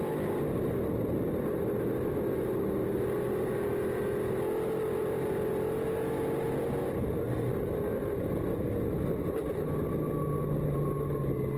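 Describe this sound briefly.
Crate modified dirt-track race car's V8 engine heard from inside the cockpit, running hard at racing speed. Its pitch rises and falls in waves as the throttle comes off and back on around the turns.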